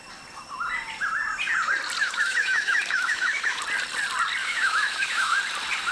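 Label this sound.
frying fish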